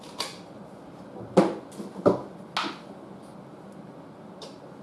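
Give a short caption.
Scattered light clicks and knocks of small objects being handled.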